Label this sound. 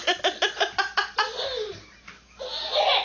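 laughter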